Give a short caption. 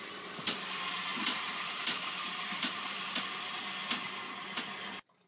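Screwdriver working screws out of a wooden canoe's gunwale.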